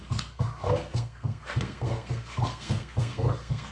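Labrador puppies whimpering and squeaking in short rising cries as they crowd their mother to nurse, over a low pulsing about three times a second.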